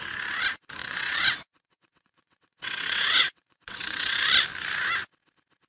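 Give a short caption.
Recorded punai (green pigeon) lure calls: short bursts of whistling, warbling calls and chirps with abrupt silent gaps between them.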